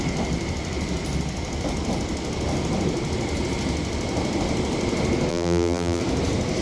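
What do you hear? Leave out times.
Electric passenger train rolling past on the adjacent track, a steady rumble of wheels and running gear with a faint steady high tone above it.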